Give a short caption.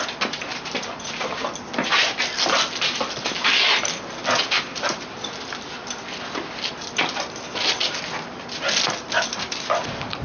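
Small dog whimpering and giving short yips, off and on, while excited during play and treat-begging.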